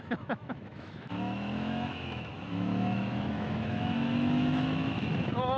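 Moto Guzzi V85 TT's air-cooled transverse V-twin accelerating hard under throttle, revs climbing. There is a gear change about two and a half seconds in, then the revs rise steadily again, up to the shift light, near the end.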